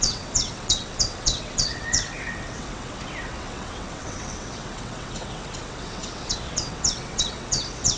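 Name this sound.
bird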